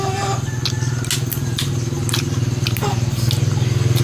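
Sharp clicks and snaps of fresh herb sprigs being picked and chewed during a meal. Under them a low engine hum runs steadily and grows louder near the end.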